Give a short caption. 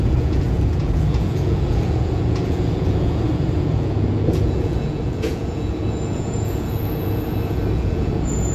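Steady running noise of a Mercedes-Benz Citaro Hybrid city bus while driving, heard inside the passenger cabin: drivetrain and road noise.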